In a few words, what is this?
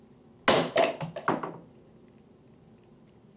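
objects clattering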